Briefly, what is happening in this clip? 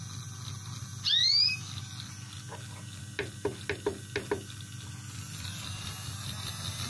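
A pet canary squawking.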